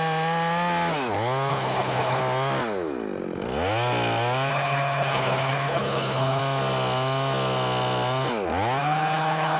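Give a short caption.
Two-stroke chainsaw cutting into the trunk of a large pine on a felling back cut. The engine runs at high revs with its pitch sweeping down and back up as the chain loads in the wood.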